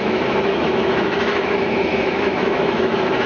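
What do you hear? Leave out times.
An electric power tool running steadily at constant speed on steel: a constant hum with a hiss over it, with no strokes or pauses.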